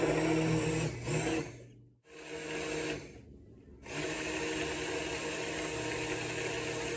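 Electric immersion blender running in a large pot of tomato soup. It buzzes steadily in three bursts: about two seconds, then a short one, then about three seconds, stopping cleanly between them.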